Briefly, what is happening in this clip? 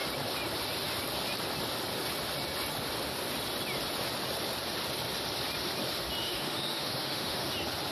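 Floodwater gushing up out of a drain in the road, a steady, loud rushing and churning of water.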